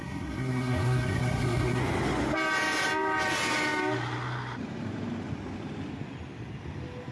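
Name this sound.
truck horn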